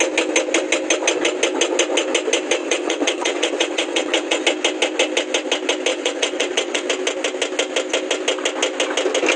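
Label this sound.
diesel engine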